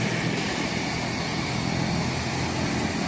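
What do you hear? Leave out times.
Ocean surf breaking offshore and washing up over the wet sand in a steady rush.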